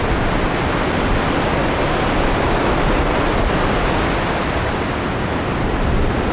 Taitung City, Taiwan - Sound of the waves
Sound of the waves, Zoom H6 M/S